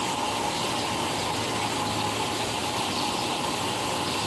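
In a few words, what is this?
ambient noise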